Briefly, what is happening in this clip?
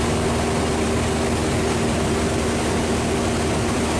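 Maule MX-7's piston engine and propeller droning steadily in cruise, heard from inside the cabin.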